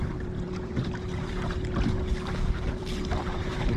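Fishing boat's motor running with a steady hum, under wind on the microphone; the hum cuts off near the end.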